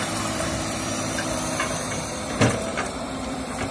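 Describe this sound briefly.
Komatsu PC200 excavator's diesel engine running steadily under load.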